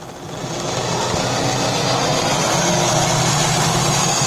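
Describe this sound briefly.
Mainline OO gauge model Class 56 locomotive running on a model railway track: its electric motor whirring and its wheels running on the rails.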